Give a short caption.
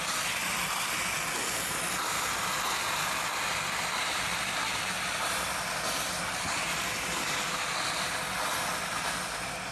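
Blue Evolution S+ steam cleaner with vacuum running. It starts as a steady hum with one clear tone.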